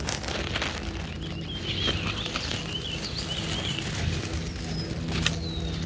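A small songbird singing a warbling phrase in the middle, with a couple of short chirps near the end, over grass stems rustling and crackling against something moving through them.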